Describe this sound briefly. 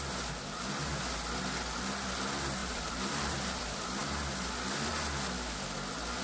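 Mitsubishi 4G93 turbo four-cylinder engine running on oversized 800cc injectors without a reflashed ECU, its speed rising and falling unevenly.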